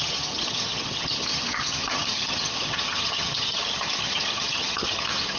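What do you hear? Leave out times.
Breaded meat and potato tikka skewers deep-frying in hot oil.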